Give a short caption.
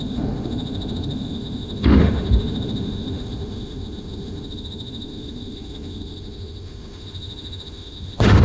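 Fireworks bursting: about seven sharp bangs at irregular intervals, each trailing off in a rolling echo. Insects keep up a steady high chirring underneath.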